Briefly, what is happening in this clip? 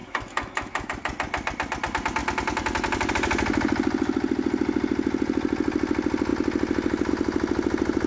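Field Marshal 10 hp single-cylinder air-cooled diesel engine on a generator set, started with its electric self-starter.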